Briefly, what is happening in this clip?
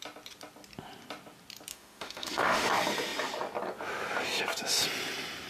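Pieces of a Hanayama Cast Marble metal puzzle clicking and clinking lightly against each other as they are twisted.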